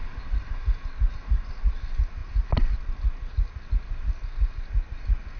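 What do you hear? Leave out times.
Low, rapid thumping rumble of wind buffeting the microphone of a handlebar-mounted action camera on a moving bicycle.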